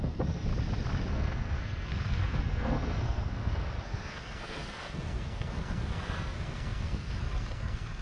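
Wind buffeting the microphone of a skier's camera, over the rushing hiss and scrape of skis sliding on packed snow; it eases a little about halfway through.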